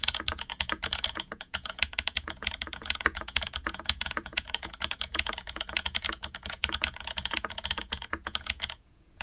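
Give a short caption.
Steady fast typing on a gasket-mounted Gemini TKL mechanical keyboard with lubed KTT Strawberry linear switches, an aluminium plate, a polycarbonate case and GMK keycaps: a dense run of key clacks with a few brief pauses.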